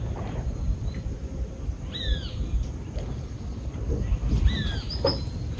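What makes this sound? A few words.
bird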